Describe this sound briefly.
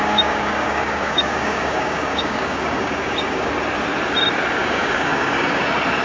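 Electric-powered quarter-scale RC Piper Cub with a 20x6 propeller droning steadily overhead on a landing approach.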